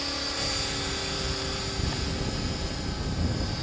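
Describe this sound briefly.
Electric RC scale helicopter, Align T-Rex 500 Pro mechanics in an MD500E body, in flight: a steady high whine over the whir of the rotor blades.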